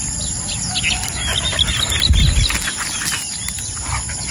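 Small birds chirping, with a quick run of short high chirps in the middle. A low thump comes about halfway through.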